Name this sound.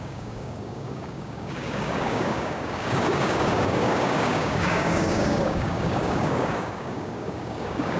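wind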